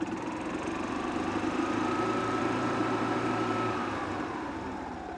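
Kawasaki FE290 single-cylinder engine of a Club Car DS gas golf cart, run with the gas pedal in neutral on the maintenance bypass setting: it revs up over the first second or so, holds steady for a couple of seconds, then winds down near the end.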